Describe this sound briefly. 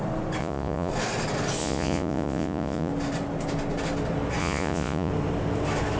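Inside a moving intercity bus: steady engine and road rumble with many short rattles and clicks from the cabin fittings, and an engine drone that shifts in pitch a few times.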